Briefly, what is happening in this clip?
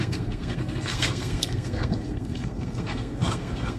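German Shepherd panting, with a few faint scattered clicks.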